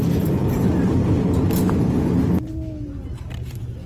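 Steady rumbling grocery-store noise, the sound of handling groceries on the move, that cuts off abruptly about two-thirds through. Quieter store background follows, with a faint falling squeak and a single sharp click near the end as a candle package is taken from its peg.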